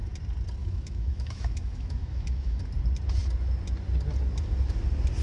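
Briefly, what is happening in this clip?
Suzuki Grand Vitara cabin noise while driving and slowing down: a steady low road-and-engine rumble, with scattered light clicks and rattles.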